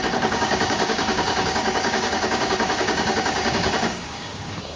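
BMW E46's M54 straight-six being cranked by the starter motor, turning over in a steady rapid rhythm without firing, until the cranking stops about four seconds in. The engine won't start after stalling; the owner suspects it has run out of fuel.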